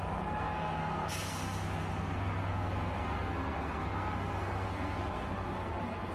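Diesel train engine running steadily with a heavy, constant low hum, and a short hiss of air about a second in.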